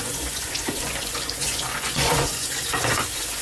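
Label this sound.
kitchen tap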